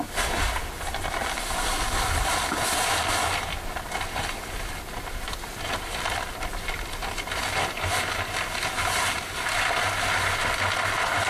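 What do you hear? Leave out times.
Irregular scraping and crunching of hand tools working the ground, with scattered knocks.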